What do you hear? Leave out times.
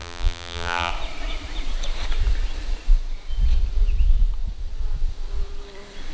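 Honey bees buzzing around a frame lifted from the hive.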